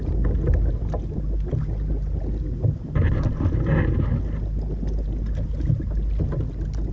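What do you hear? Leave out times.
Wind buffeting the microphone on open water, with water slapping around a kayak's hull and scattered small knocks.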